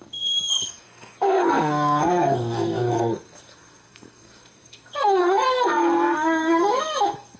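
Excited Weimaraner "talking": a short high whine, then two long howls, the first sliding down in pitch at its end, the second wavering up and down.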